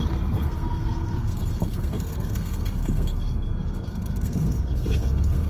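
Inside a moving car: steady low rumble of the engine and tyres on pavement as it drives slowly.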